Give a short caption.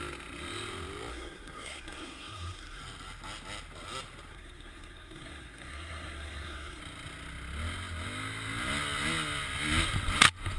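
Dirt bike engine heard from a helmet camera, revving up and down as the bike is ridden over a rough trail, with sharp knocks and clatter from the bumps.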